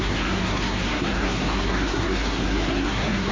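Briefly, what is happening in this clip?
Aquarium filter and pump running: a steady trickle of water over a constant low hum.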